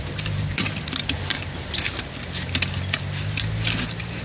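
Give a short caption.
Knife blade cutting and tapping on thin clear plastic strips and a plastic board: scattered sharp clicks and crinkles, over a low rumble in the background.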